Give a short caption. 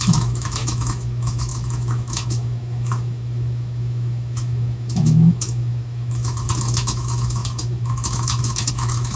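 Typing on a computer keyboard: a few separate keystrokes.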